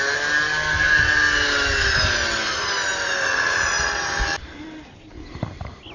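Battery-powered electric winch motor reeling in its cable, a steady whine that sags slowly in pitch as the cable tightens under load, then stops abruptly about four and a half seconds in.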